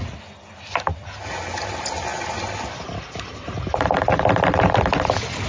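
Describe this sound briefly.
A run of outdoor cooking sounds.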